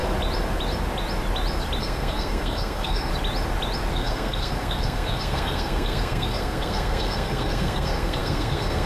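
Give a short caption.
Diesel railcar engines running at a station.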